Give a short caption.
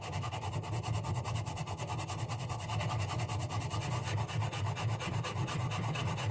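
Hand hacksaw with a bimetal high-speed-steel blade cutting through a metal piece held in a vise, in quick back-and-forth strokes.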